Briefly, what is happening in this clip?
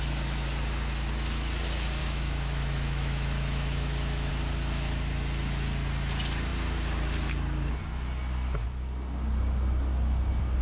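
Pressure washer's Honda GX690 V-twin engine running steadily, with the hiss of the spray wand laying on soap through a downstream injector.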